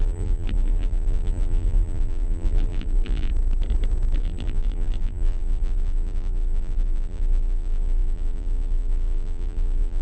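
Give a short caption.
Car engine and road rumble heard from inside the cabin while driving, a steady heavy low rumble with the engine note rising and falling as the car slows and pulls on.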